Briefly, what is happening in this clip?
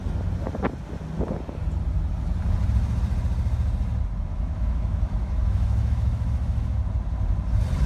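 1955 Chevy pickup's engine running as the truck drives slowly, heard from inside the cab.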